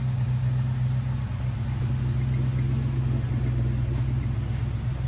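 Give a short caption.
The 1975 International Scout's 350 V8 engine idling steadily through its exhaust.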